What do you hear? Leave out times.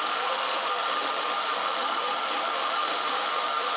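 Metalworking machine in a cookware factory running steadily: a constant motor hum with several steady tones.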